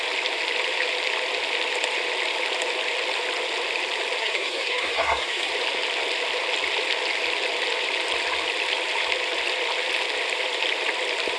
Soundscapes > Other
251006 Albi Fontaine de la passerelle - Hydrophone resting flat
Subject : Hydrophone soundscape of the fountain near the new passerelle (pedestrian bridge) Date YMD : 2025 October 06 Location : Albi 81000 Tarn Occitanie France. WIth a DIY piezoelectric hydrophone. Weather : Nice sunny day. Low to no wind. Processing : Trimmed and normalised in Audacity. Notes : Thanks to Felix Blume for his help and instructions to build the microphone, and Centre D'art le Lait for organising the workshop to build the DIY hydrophone. Note Rivers are low. Tarn probs has 1m less and Ruisseau Caussels some 30cm less.